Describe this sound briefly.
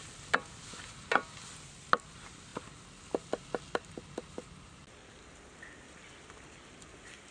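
Paste sizzling as it fries in a nonstick pan, with a wooden spatula scraping and knocking against the pan as it is stirred.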